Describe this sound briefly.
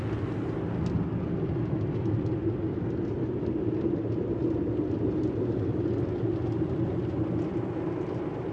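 Automatic tunnel car wash heard from inside the car: a steady, muffled rumble of water spray and wash brushes working over the car's body.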